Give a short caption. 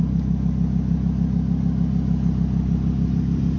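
Lamborghini Huracán LP610-4's 5.2-litre V10 idling steadily through an aftermarket Soul Performance exhaust, a low even drone with no revving.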